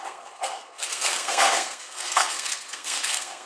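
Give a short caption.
Plastic bag crinkling and rustling as frozen mini pastry bites are shaken out onto a baking tray, with the bites and tray clattering. The handling comes in two long bouts with a pause between.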